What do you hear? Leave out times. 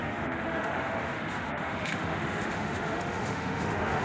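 Steady outdoor rushing noise.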